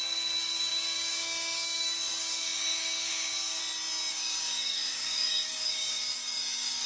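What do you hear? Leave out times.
Nine-Eagles Solo Pro 319 Black Hawk micro RC helicopter's electric motor and rotors whining steadily as it lifts off and hovers, the pitch shifting slightly now and then.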